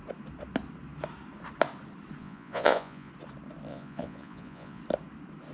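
Scattered light clicks and taps from fingers handling a dive watch on a wooden table, with one slightly longer rustle about two and a half seconds in.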